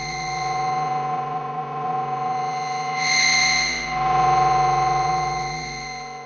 Rue Megevand, Besançon, France - borne voiture - mairie
micro Elektrosluch 3+
Festival Bien urbain
Jérome Fino & Somaticae
5 June, 15:00